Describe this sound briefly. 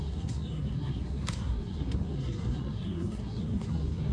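Chickens clucking faintly over a steady low rumble.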